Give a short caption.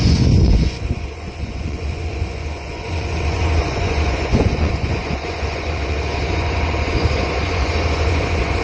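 Compressed air hissing from an air chuck as a deflated pneumatic wheel tire is inflated to seat its bead on the rim. The hiss cuts in and out several times over a steady low hum.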